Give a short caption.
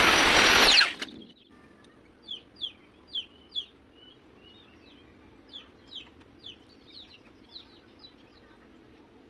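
Grinding wheel spun by the lathe, sharpening the tip of a small steel endmill.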